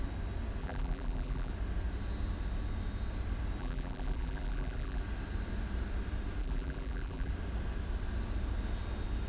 Delimara, Marsaxlokk, Malta - Delimara power station hum
above Delimara power station, Delimara / Marsaxlokk, Malta. Power station at work, hum
(SD702 DPA4060)